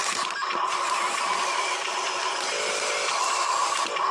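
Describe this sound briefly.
Small electric motor and gearbox of a radio-controlled dump truck whining steadily as it works, with scattered sharp clicks over the top.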